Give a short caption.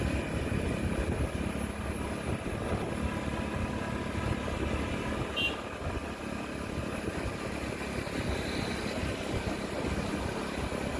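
A road vehicle running steadily on the move, its engine holding several steady tones over road noise.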